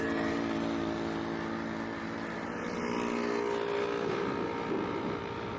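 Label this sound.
vehicle engine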